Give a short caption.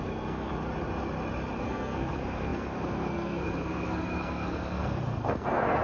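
Engine of a small vehicle running steadily while riding along a road.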